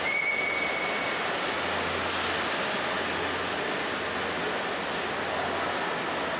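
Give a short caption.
Two short whistle toots from 5-inch gauge live-steam model locomotives over a steady rushing hiss.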